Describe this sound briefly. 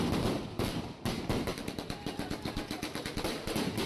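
Aerial fireworks firing from the ground: a rapid, unbroken string of launch pops and bangs from the shells bursting overhead, with crackle between the reports.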